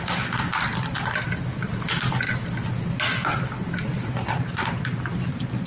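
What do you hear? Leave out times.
Formosan mountain dog puppy eating from a metal bowl: irregular clicks and clinks of chewing and food against the bowl, in quick clusters.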